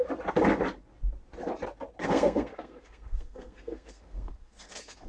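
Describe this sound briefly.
Handling noises from setting things up on a table.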